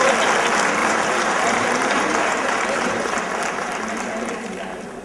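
Audience applauding in a large hall, dying away gradually toward the end.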